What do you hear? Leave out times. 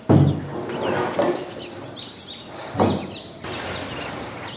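Several heavy knocks as a marble slab and other things are set down on a wooden table.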